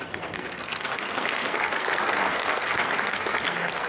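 Congregation applauding, many hands clapping, fairly faint, swelling over the first couple of seconds and then holding steady.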